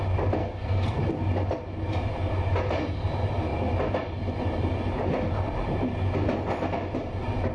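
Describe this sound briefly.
Passenger train running along the track, heard from the front of the train: a steady low rumble with frequent clicks of the wheels over the rails.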